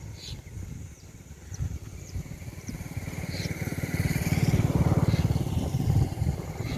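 A motor vehicle passing on the road: its engine grows louder to a peak about four and a half seconds in, then fades away.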